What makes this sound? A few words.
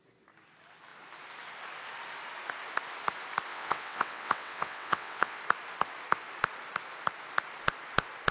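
applause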